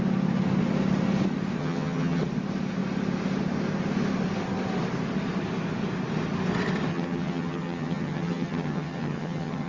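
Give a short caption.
A 1936 Ford truck with a 302 V8 and C4 automatic, driving at road speed.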